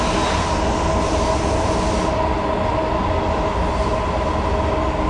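Inside a Sapporo Municipal Subway Tōhō Line 9000-series car, a rubber-tyred metro train, near the end of its run into the terminus: a steady low rumble under an even hum of several tones. The high hiss drops away about two seconds in.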